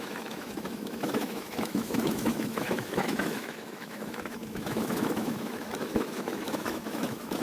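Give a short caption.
Steel hardtail mountain bike rolling down rocky singletrack: tyres crunching over loose stones and the bike rattling continuously with dense clicks and knocks over the rough ground.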